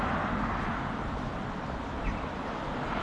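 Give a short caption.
Town street ambience with road traffic.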